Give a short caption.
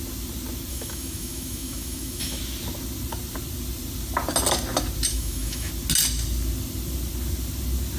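Clamps being loosened and set down with scattered clicks and clanks.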